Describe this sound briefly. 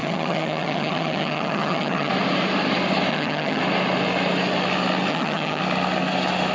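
Helicopter flying past.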